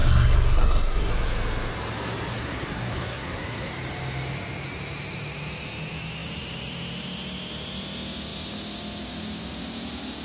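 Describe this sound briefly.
Jet aircraft engine noise running steadily.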